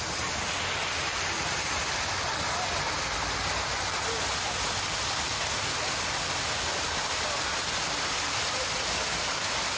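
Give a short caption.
Water pouring down a small stepped cascade of stone ledges and splashing into a rocky basin: a steady, even rush of falling water.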